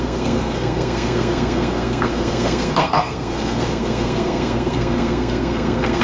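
Metal spoon scraping butter out of a tub, with a sharp clink of the spoon about three seconds in, over a steady low hum.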